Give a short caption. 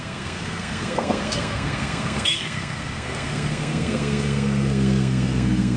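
Street traffic.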